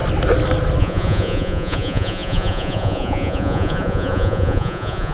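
Small birds chirping in quick short notes over a low rumble, with a faint steady hum that stops about four and a half seconds in.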